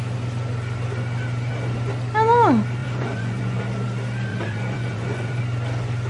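A steady low hum, with one short, steeply falling voiced sound about two seconds in.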